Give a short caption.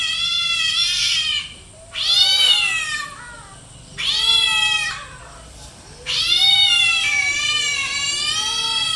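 Cat meowing repeatedly: about six long, high-pitched, wavering meows with short pauses between them.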